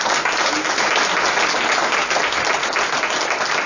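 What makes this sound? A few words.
applause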